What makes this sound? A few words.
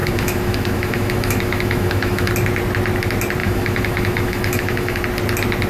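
remote control clicks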